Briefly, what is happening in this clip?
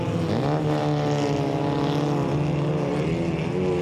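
Folkrace cars' engines racing on a dirt track, their pitch rising and falling over and over as they accelerate, lift off and shift through the corners.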